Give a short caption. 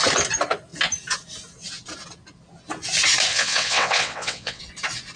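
Paper handled and shuffled, rustling in two bursts.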